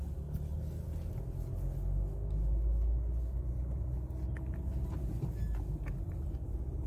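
Car driving slowly, a steady low engine and road rumble heard from inside the cabin, swelling slightly a couple of seconds in.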